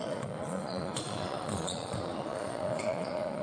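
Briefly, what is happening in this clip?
Basketball game play in a large gym: a ball bouncing and many short, high sneaker squeaks, over a steady murmur of voices echoing in the hall.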